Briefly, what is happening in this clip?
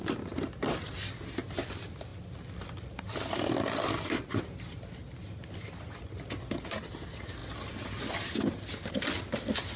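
Cardboard shipping box being cut open by hand with a small throwing-star blade: scraping and tearing of packing tape.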